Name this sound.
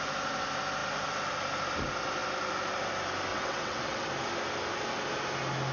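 car engine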